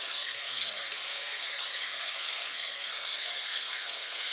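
Homemade helicopter running on the ground with its main and tail rotors spinning: a loud, steady, high-pitched mechanical noise of engine and rotors.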